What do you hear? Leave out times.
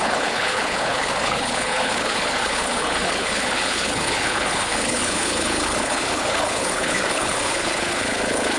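Eurocopter EC135 air-medical helicopter descending and setting down on its skids: loud, steady rotor noise with a constant high turbine whine over it.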